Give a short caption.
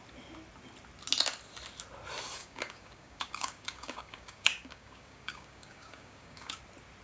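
A person biting and chewing spicy seafood papaya salad with shrimp, squid and crab.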